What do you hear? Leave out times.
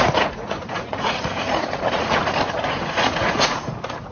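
Gift wrapping paper being handled, rustling and crinkling, with sharper crackles and knocks now and then.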